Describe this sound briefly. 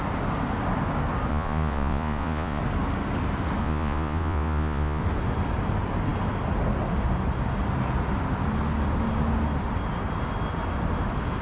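Steady downtown street ambience: a continuous low rumble of road traffic with no single event standing out.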